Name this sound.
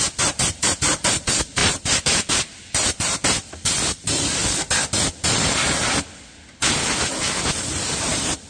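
spray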